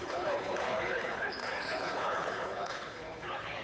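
Basketball bouncing on a hardwood gym floor amid spectators' voices, echoing in a large gym.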